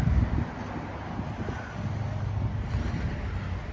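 Low outdoor rumble: wind buffeting the microphone, strongest in the first second, over a steady low engine hum of vehicles in the background.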